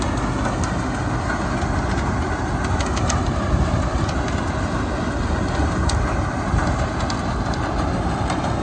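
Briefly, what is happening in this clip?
Tractor-driven thresher running steadily at full speed, driven by a Kubota tractor engine; its drum and blower make a continuous, dense mechanical din. Scattered faint ticks from crop passing through the machine can be heard over it.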